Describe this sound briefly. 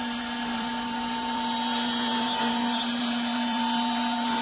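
Wood CNC router's spindle running with a steady high whine as the bit carves into a wooden board, over a hiss of cutting.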